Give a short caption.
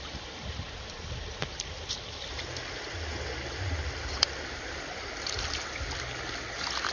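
Shallow stream water trickling steadily, with bouts of splashing and sloshing as vegetables and a wicker basket are washed by hand in the water.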